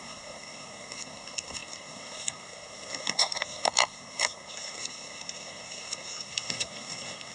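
Several sharp clicks and taps around the middle, the loudest about four seconds in and another half a second later, over a faint steady low hum.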